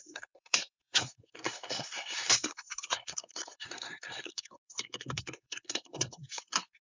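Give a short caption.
Sardine tin being opened by hand: irregular small clicks and scrapes as the pull-tab metal lid is pried up and peeled back.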